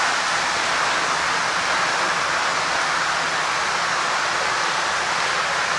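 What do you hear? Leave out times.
Steady, even rushing hiss of background noise, unchanging throughout, with no distinct events.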